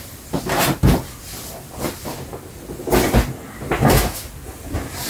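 Handling noise from large inflated vinyl toys being carried and set down on a bed: a handful of soft bumps and rubs, spaced irregularly, about five in all.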